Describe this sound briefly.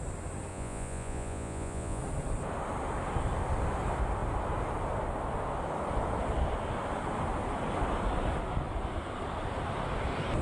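Jet airliner turbofan engines running, a steady roar of airliners on approach and on the ground. The roar shifts abruptly several times as one aircraft gives way to the next.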